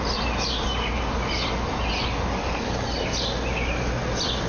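A small bird chirping: short, high, falling chirps repeated irregularly, two or three a second, over a faint low steady rumble.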